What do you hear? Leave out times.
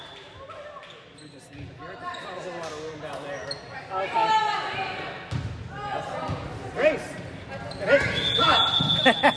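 Indoor volleyball play in a large gym: the ball being struck and hitting the hardwood floor, with players and spectators calling out.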